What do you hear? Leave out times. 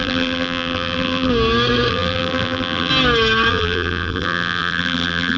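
Snowmobile engine running under way.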